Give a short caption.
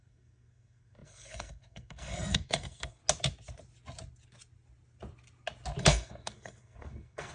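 Hands working with cardstock, a photo and a paper trimmer on a craft mat: irregular paper rustling with many small clicks and knocks.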